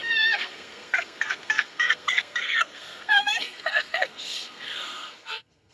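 A woman's excited wordless whoops and squeals of celebration: a quick run of warbling, pitch-bending cries over about four seconds, followed by a short rush of noise. The sound cuts off abruptly about five and a half seconds in.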